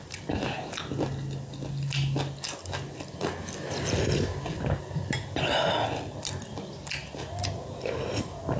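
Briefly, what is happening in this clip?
Close-miked chewing and crunching of crisp street snacks (pani puri and chatpate).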